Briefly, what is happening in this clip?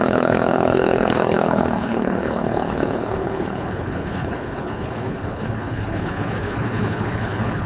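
Motorcycle engine idling while stopped at a traffic light, with surrounding traffic.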